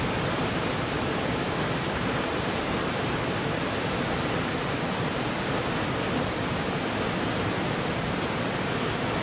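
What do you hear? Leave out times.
Waterfall cascading down several rock ledges into a pool: a steady, unbroken rush of falling water.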